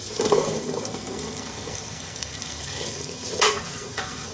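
Cubed raw potatoes tipped into hot oil and fried spice paste, sizzling as they are stirred with a silicone spatula. A clatter comes as the potatoes go in about half a second in, and a sharp knock of the spatula against the pan comes near the end.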